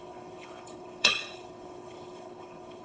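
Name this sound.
cutlery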